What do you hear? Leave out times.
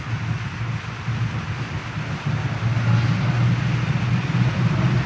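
Steady low rumble of background room noise.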